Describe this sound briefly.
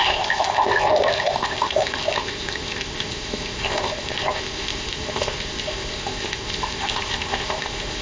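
Underwater sound picked up by a submerged camera: scattered sharp clicks and crackles.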